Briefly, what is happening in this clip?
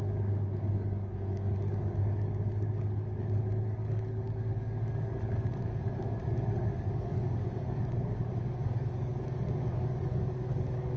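A motorbike engine runs steadily at cruising speed, heard from the rider's seat over wind and road noise.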